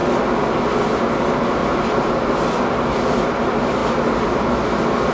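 A steady, even rushing noise with a faint hum under it, unchanging in level.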